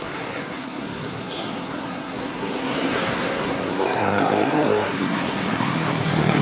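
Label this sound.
vehicle engine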